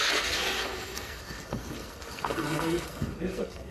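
A brief noisy rush in the first second or so, then several voices of a work crew calling out in the background, with one sharp click partway through.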